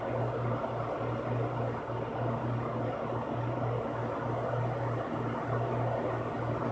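Box fan running: a steady rush of air over a low motor hum that wavers slightly.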